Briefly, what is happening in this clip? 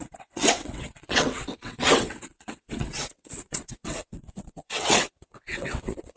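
A dog scrabbling and rubbing itself over a bed comforter after a bath, in irregular bursts of fabric rustling and paw scratching.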